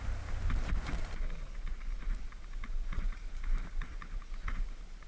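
Wind rumbling on the microphone, with scattered clicks and knocks throughout.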